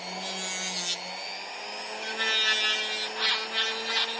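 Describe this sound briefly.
Small electric bench power tool shaping wood.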